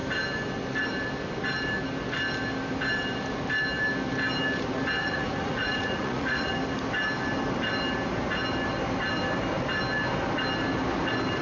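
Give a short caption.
A train rolling along the track: wheels clicking over rail joints in an even rhythm under a steady high whine, slowly getting louder.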